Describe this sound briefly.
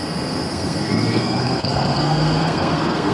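Articulated low-floor electric tram passing close by, its traction drive humming steadily.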